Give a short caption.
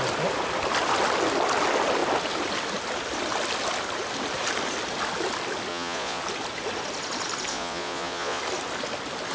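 A knee-deep, fast-flowing stream rushing steadily.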